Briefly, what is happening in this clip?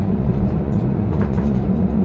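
Inside a Nissan Diesel ADG-RA273MAN city bus under way: the diesel engine drones steadily over road rumble, with scattered small rattles.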